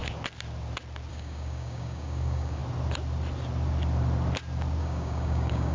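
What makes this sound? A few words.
hum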